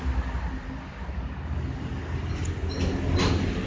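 Low, steady rumble of a passing vehicle.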